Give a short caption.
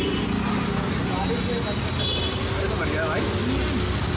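Steady city-street traffic noise.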